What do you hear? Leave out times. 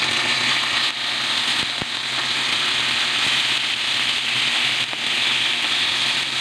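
Frying in a wok.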